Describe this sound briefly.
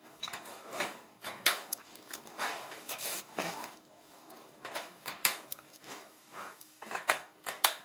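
Hand pop rivet gun squeezed over and over, riveting the siliconed corner join of a steel roof flashing: a run of metallic clicks and crunches with sharp snaps as the rivet mandrels break, coming in clusters with short pauses between.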